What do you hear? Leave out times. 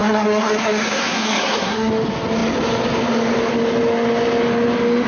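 Several performance-car engines in short clips cut one after another, loud exhaust notes revving and accelerating, their pitch climbing and falling as the cars pull away and pass.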